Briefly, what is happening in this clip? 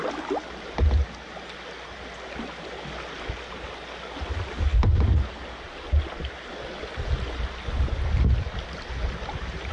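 Kayak on a river: water splashing and lapping, with a few sharp knocks and intermittent low gusts of wind buffeting the microphone.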